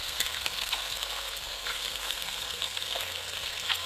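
Small pothi fish deep-frying in hot oil in a kadhai: a steady sizzle with a few scattered pops and crackles.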